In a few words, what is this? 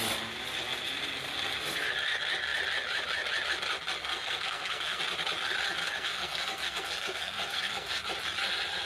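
blender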